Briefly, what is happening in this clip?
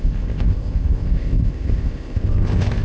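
Mountain bike riding down a dirt singletrack: a steady low rumble of wind on the microphone and tyres rolling over dirt and small rocks, with many short clicks and knocks as the bike rattles over bumps.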